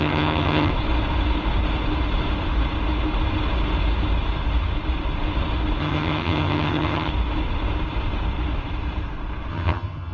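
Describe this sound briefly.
Motorcycle riding along, its engine running steadily under a loud rush of wind on the microphone.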